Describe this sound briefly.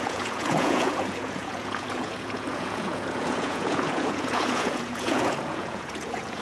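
Sea water washing and splashing over rocks at the tideline, swelling and easing in irregular surges, with trickling water between them.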